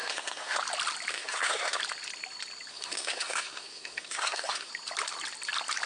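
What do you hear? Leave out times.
Hands splashing and scrubbing jicama roots in shallow stream water to wash off the mud: irregular splashes and sloshing over trickling water.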